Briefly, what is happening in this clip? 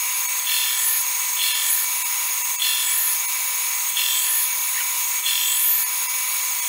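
Steel scribe scraping along a knife blade's edge in short, irregular strokes, marking the centre line before the edge bevels are ground.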